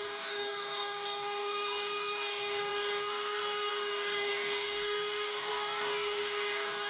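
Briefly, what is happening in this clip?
Table-mounted router running at speed with a steady whine while a roundover bit cuts the edges of a pine door frame being fed past it.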